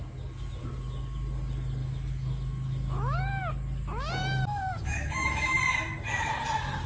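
Young tabby kitten meowing: two high, rising-and-falling meows about three and four seconds in, then louder, rougher cries around five to six seconds in, and another meow at the very end.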